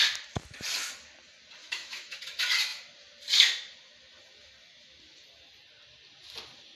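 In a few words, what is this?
trowel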